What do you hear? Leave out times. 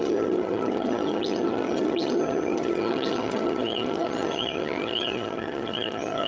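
A flock of backyard chickens clucking softly and steadily as they feed.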